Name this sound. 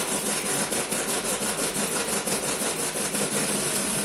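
power tool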